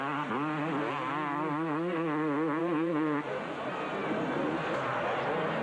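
A 250cc two-stroke motocross bike engine racing, its revs rising and falling rapidly for about three and a half seconds as the throttle works over the track, then a rougher, less even engine sound.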